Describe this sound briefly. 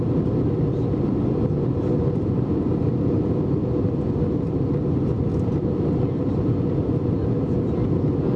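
Steady cabin roar inside an Airbus A320-232 in flight, the even drone of its IAE V2500 engines and the airflow past the fuselage, heavy in the low end.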